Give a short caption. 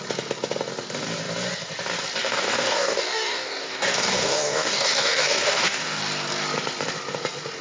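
Kawasaki KX500's single-cylinder two-stroke engine revving hard as the dirt bike is ridden. The throttle is opened and shut over and over, so the pitch climbs and falls, with a few abrupt jumps in the sound.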